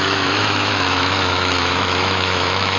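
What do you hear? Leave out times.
Modified pulling tractor's big multi-cylinder engine at full throttle. It comes in loud at once.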